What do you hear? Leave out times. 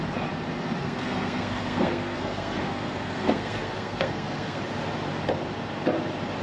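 Steady rumble of an idling heavy truck's diesel engine.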